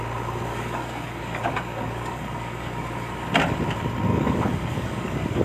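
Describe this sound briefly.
JCB 3DX Xpert backhoe loader's diesel engine running steadily as the backhoe arm digs and dumps soil. A few brief knocks.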